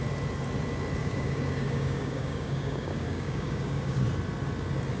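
Emerson Quiet Kool 19,000 BTU window air conditioner running, heard at its rear grille: its rotary compressor gives a steady low hum over the even rush of the condenser fan's air.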